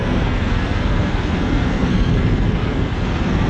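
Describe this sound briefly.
Steady low rumble of a semi truck's engine and tyre noise as the truck rolls slowly across a parking lot.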